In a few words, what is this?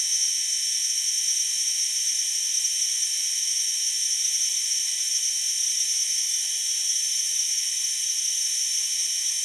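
spray gun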